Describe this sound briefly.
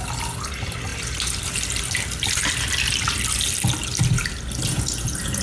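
Kitchen faucet running a steady stream of cold water into a plastic water bottle held under the tap.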